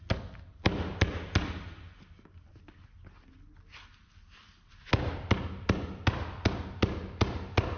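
Wooden glove mallet pounding a stiff kip-leather baseball glove on a break-in pad to break the leather in: four blows, a pause of about three seconds, then a quick run of about nine blows, roughly three a second.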